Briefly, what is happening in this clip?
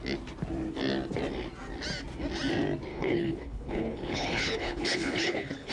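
Pigs grunting in a pen, a string of short, irregular, fairly faint calls.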